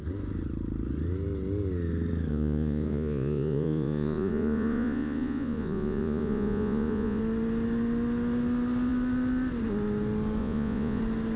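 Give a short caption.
Suzuki Bandit 600's inline-four engine and exhaust under way, accelerating through the gears.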